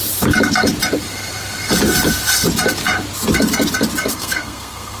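Small Mamod live-steam engine being flicked over by hand at the flywheel, giving short bursts of rapid clicking and puffing, about four in all, each dying away within a second: the engine is not yet running on its own.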